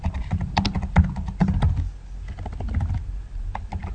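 Typing on a computer keyboard: a run of irregular keystroke clicks as a short line of text is entered.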